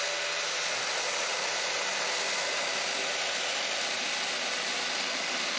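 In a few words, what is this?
chainsaw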